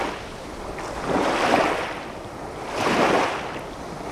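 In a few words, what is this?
waves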